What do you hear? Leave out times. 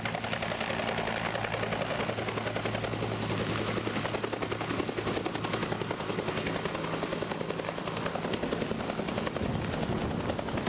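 Bell UH-1B Huey helicopter running: the two-bladed main rotor beating steadily over its Lycoming T53 turbine as it flies in and sets down.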